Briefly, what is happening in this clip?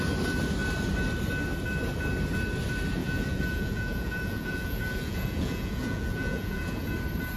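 Freight train's coal cars rolling past over the rails: a steady, loud rumble of wheels on track, with a steady high-pitched tone running above it.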